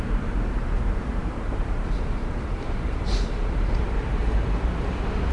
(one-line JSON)
{"title": "berlin: friedelstraße - the city, the country & me: night-time ambience", "date": "2014-02-27 00:22:00", "description": "night owls, waitress of a café securing the tables and chairs outside with cables, cars passing by\nthe city, the country & me: february 27, 2014", "latitude": "52.49", "longitude": "13.43", "altitude": "46", "timezone": "Europe/Berlin"}